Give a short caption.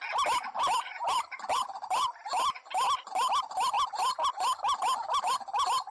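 White-breasted waterhens (ruak-ruak) calling loudly in the swamp.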